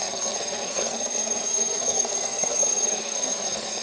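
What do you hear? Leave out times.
Gas-turbine jet engine on a garden tractor running steadily with a high-pitched whine over a rushing noise.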